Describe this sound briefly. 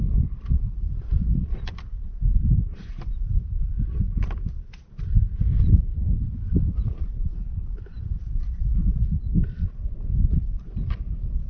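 Shovel blade striking and scraping dry, stony soil in irregular strokes, with scattered clinks and knocks.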